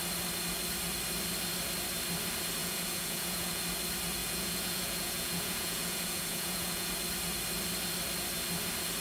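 Steady hiss with a low hum and a faint high whine: machine-shop room tone, unchanging throughout.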